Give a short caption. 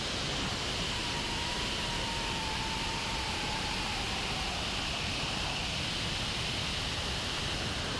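Loud, steady rush of wind from a wingsuit in freefall, blowing over the helmet camera's microphone. A faint wavering whistle comes and goes through the first two-thirds.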